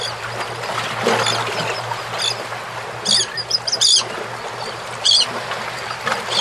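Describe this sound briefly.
Scattered short bird calls, brief chirps coming at irregular intervals, over a faint steady low hum.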